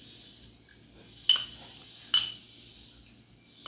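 A metal spoon clinks sharply twice, a little under a second apart, with a fainter tick near the end, as topping is scooped and spooned onto mussels in a metal baking tray.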